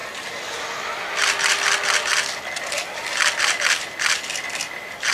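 Kawada HRP-4 humanoid robot's electric joint actuators whirring and rasping in short bursts as it raises its arms out to the sides, with a faint steady whine in the second half.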